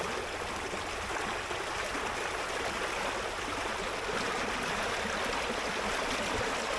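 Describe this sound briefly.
Water rushing and splashing through a wooden, chambered fish ladder and down into its stone-lined outflow channel.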